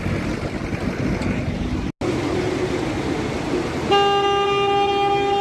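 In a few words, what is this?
car horn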